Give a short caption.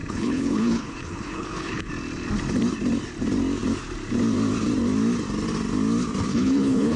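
Yamaha 250 two-stroke dirt bike engine revving up and down as it is ridden along a trail.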